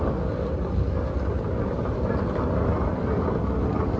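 Airport moving walkway running with a steady low rumble, mixed with the hum of a large terminal hall.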